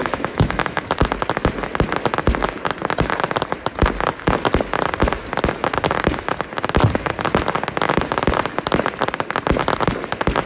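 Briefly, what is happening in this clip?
Fireworks display.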